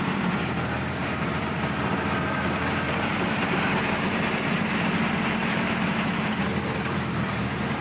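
Sonalika DI-50 RX tractor's diesel engine running steadily as the tractor works through a muddy paddy field, heard from the driver's seat.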